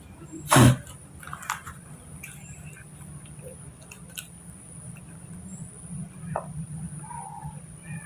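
A baby monkey handling a small foil sachet: one loud sharp crackle or knock about half a second in, then scattered faint crinkles and clicks, over a faint steady hum.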